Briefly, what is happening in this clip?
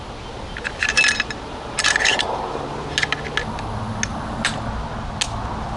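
Metal clicks and clacks of an AR-15 being reassembled by hand: the charging handle and bolt carrier going back into the upper receiver and the upper closing onto the lower.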